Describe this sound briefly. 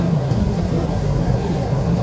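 Inside an Izukyu 2100-series electric train on the move: a steady low running rumble.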